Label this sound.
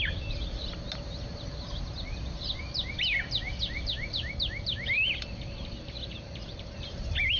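bird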